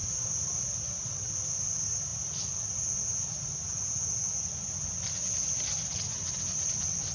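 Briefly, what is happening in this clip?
A steady, high-pitched insect drone that wavers slightly, over a constant low rumble, with a few faint rustles of dry leaves.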